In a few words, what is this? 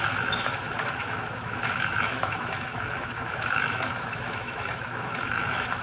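ball winder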